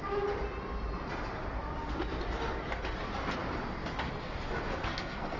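Container wagons of a long freight train rolling past, a steady rumble of wheels on rails with irregular clicks and clatter from the rail joints.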